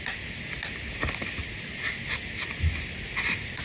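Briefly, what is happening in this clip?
A plastic spatula scraping and digging pressed eyeshadow out of a plastic palette pan: faint, sparse clicks and short scrapes.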